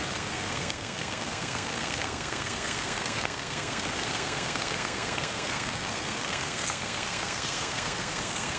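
Steady rain, an even hiss with no changes, with a few faint high chirps over it.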